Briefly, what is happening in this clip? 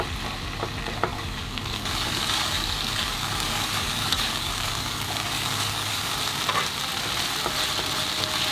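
Yakisoba noodles, pork and vegetables sizzling in a hot frying pan with Worcester-based sauce as they are stirred and tossed with a utensil.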